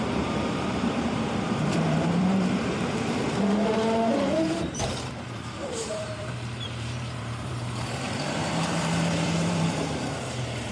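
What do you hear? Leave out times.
McNeilus rear-loader garbage truck cycling its hydraulic packer to compact bulky trash. The engine runs steadily and revs up and down with the compaction stroke, with a few sharp knocks and bangs from the hopper.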